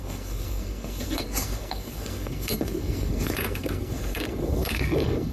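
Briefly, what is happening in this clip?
Fixed-grip quad chairlift in motion: irregular metallic clicks and clanks from the haul rope and chair running over the tower sheaves, over a low rumbling rush.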